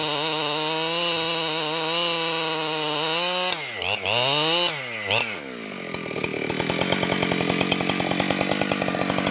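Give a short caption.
Two-stroke chainsaw ripping lengthwise through a log to cut a plank, the engine running at high revs.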